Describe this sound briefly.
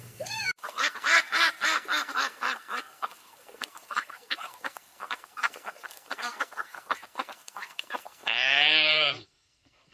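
A series of animal calls.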